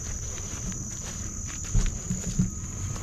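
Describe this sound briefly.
A steady high-pitched insect chorus.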